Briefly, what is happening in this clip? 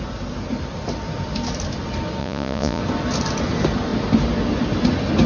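LNER Mark 4 passenger coaches rolling past along the platform: a low rumble with wheels clicking over rail joints, growing steadily louder.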